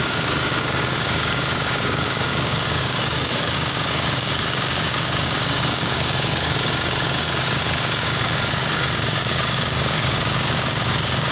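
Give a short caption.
Portable rice thresher running steadily, its small engine beating rapidly and evenly, as bundles of rice stalks are fed into the spinning threshing drum.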